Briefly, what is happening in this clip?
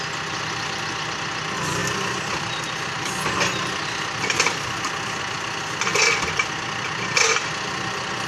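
John Deere 6115M tractor engine running steadily while its hydraulics work a trailer-mounted timber crane, with scattered sharp knocks and clunks from the grapple and logs being loaded.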